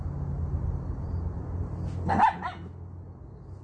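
A dog barks once, sharply, a little past halfway, with a shorter, weaker yelp right after.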